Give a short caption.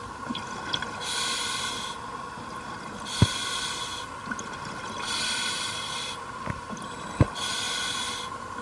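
Scuba diver breathing through an open-circuit regulator underwater.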